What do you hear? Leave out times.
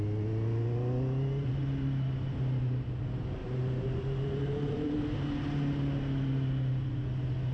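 Motorcycle fitted with an Akrapovic aftermarket exhaust, ridden in traffic. The engine note rises and falls with the throttle several times.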